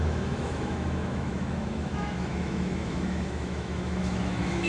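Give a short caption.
A steady low engine rumble.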